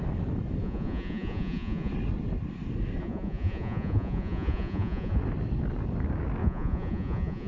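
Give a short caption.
Twin turboprop engines of a De Havilland Canada Dash 8 Q400 airliner running with its six-blade propellers turning, a loud, steady low drone.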